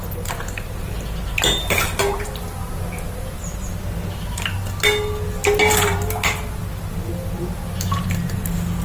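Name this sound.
ladle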